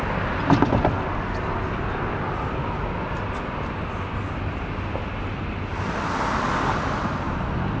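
Street traffic noise from cars passing on the road: a steady roadway hiss that swells about five and a half seconds in as a vehicle goes by. A few sharp knocks come about half a second in, and near the end a low steady hum rises into place.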